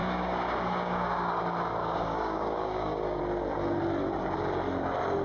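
Tupolev Tu-95MS bomber's four turboprop engines with contra-rotating propellers droning loudly as it flies low past, the tones of the drone shifting slightly in pitch.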